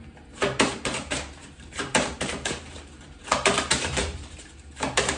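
A deck of tarot cards being handled: irregular light clicks and taps of the cards in several short clusters.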